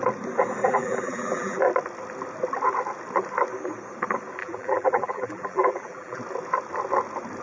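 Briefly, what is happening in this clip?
Scuba diver's regulator breathing underwater.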